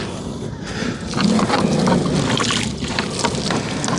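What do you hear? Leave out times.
Gillnet being hauled by hand into a small boat on the river: irregular clicks and knocks on the boat, with water sloshing.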